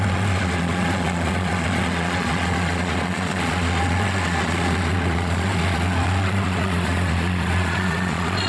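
Kubota rice combine harvester running steadily as it cuts and threshes ripe rice: a constant low engine hum under an even mechanical rush.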